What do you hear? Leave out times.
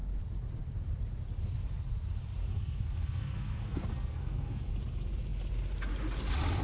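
Air-cooled VW flat-four engine of a dune buggy running steadily at low speed as the buggy crawls over beach sand, heard from on board as a deep rumble.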